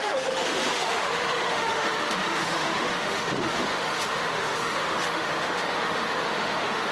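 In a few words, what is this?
engine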